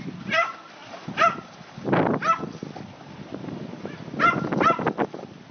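A small dog barking in short, high yaps, roughly once a second, with a break in the middle. Water splashes as a Jack Russell terrier paws and wades in a plastic paddling pool.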